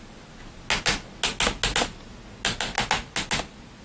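Keystrokes on a wireless mini keyboard typing out a command: about a dozen sharp key clicks in two quick runs, the first starting about a second in.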